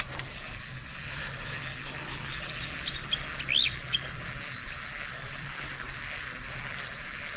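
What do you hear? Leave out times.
Insects chirping in a steady, rapid, even pulse.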